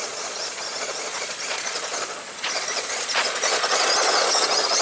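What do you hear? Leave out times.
Tamiya Grasshopper electric RC buggy running laps over loose gravel.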